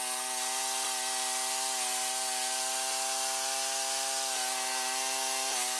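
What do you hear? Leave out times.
Allis-Chalmers 410 garden tractor engine running steadily while driving its rear rototiller through soil. The pitch dips slightly now and then as the tiller takes load.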